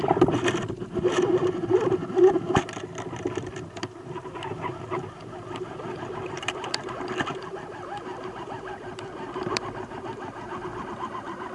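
Underwater, a band-powered speargun fires with a sudden loud snap at the start, followed by a continuous rush of water and bubbles with many sharp clicks and rattles as the speared fish thrashes on the shaft.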